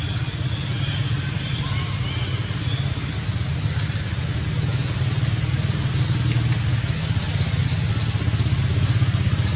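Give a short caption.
Outdoor ambience.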